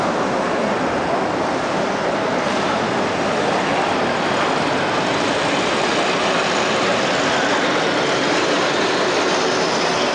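Steady, even din of a large, busy exhibition hall, with no single sound standing out.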